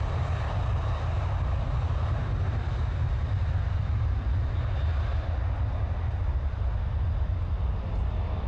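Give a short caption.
Jet airliner's engines spooling up to takeoff power.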